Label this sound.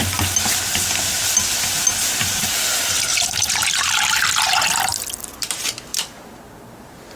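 water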